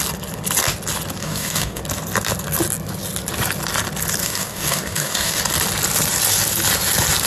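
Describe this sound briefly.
Wrapping on newly bought books crinkling and tearing as it is handled and pulled off.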